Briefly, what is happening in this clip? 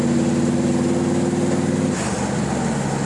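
Car engine and road noise heard inside the moving car.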